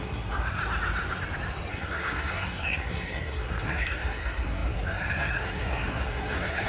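Frogs croaking in chorus: short rattling calls, one every second or so, with a steady low rumble underneath.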